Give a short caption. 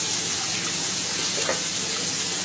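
Steady sizzling hiss of a milk gravy cooking in a pot on the stove, with a few faint knocks from the utensil against the pot.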